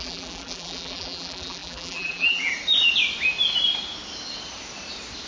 Soundscapes > Nature
032 BAMBOO AMBIENT BIRDS BAMBO'SQUEAKS BIRDS MOSQUITOE
ambient, bamboo, birds, mosquitoe